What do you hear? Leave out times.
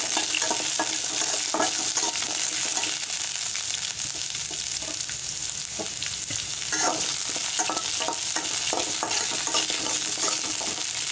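Whole peeled shallots (sambar onions) sizzling in a little hot oil in a metal kadai.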